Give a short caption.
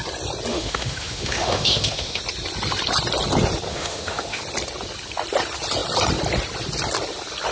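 Muddy paddy water sloshing and splashing in irregular strokes as a water buffalo wades and drags a wooden leveling board through a flooded rice field.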